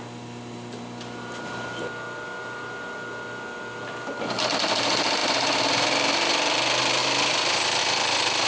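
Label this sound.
embroidery machine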